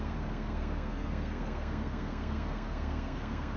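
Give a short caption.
Steady road-traffic noise: motor vehicles running along the kerbside roadway, with a low rumble that swells and fades in a regular pulse.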